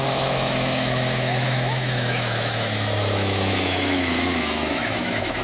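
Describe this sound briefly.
Diesel engine of a cabover semi tractor running hard under load as it pulls a weight sled.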